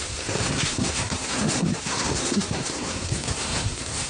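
Irregular footfalls crunching and thumping in fresh snow, faint, with a few louder steps about one and two and a half seconds in.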